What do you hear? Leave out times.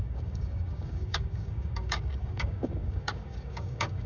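Scattered sharp metallic clicks and ticks as a glow plug is screwed by hand with a tool into the cylinder head of a Mercedes 240D diesel, over a steady low rumble.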